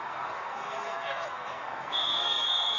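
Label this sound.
whistle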